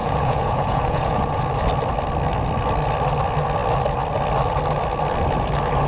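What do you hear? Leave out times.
Steady rumbling road noise of a small vehicle riding along a concrete path.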